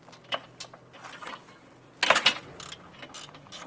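Ratchet and socket clicking and clinking while loosening the 13 mm nut on an A/C line fitting, with a louder clatter of clicks about two seconds in.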